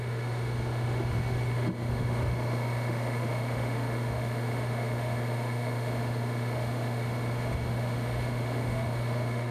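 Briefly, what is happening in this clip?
A/C recovery-and-recharge machine's vacuum pump running with a steady low hum, pulling a vacuum on the 1999 Dodge Ram's air-conditioning system before it is charged with refrigerant.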